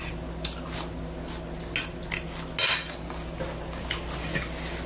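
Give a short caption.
A fork clicking and scraping on a dish while eating salad: irregular short clicks.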